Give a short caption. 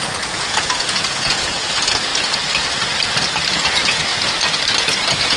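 Hail and heavy rain pelting a paved street in a thunderstorm: a dense, steady hiss full of sharp ticks from the stones striking.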